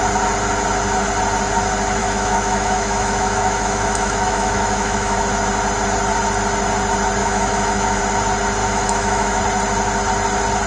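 Large Chinese-made metal lathe running steadily: a hum of several steady tones from the motor and drive, with a hiss over it that comes up right at the start and then holds.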